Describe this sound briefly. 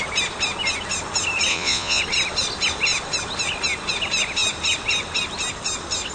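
Outdoor bird ambience fading in after a short silence: many birds chirping in quick succession over a steady background hiss.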